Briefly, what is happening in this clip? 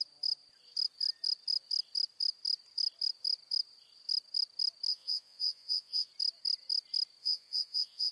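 Insect chirping.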